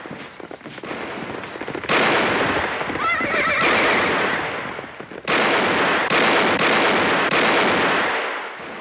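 A horse whinnies about three seconds in, over a loud, noisy commotion that swells twice, from a film riot scene soundtrack.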